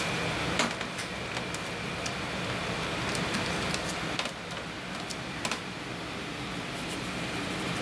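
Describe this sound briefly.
Steady low mechanical rumble of a commercial kitchen, such as ventilation or kitchen equipment, with a faint steady high whine.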